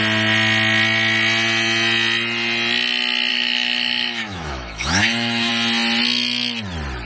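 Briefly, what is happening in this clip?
Gasoline paramotor engine and propeller running on the ground.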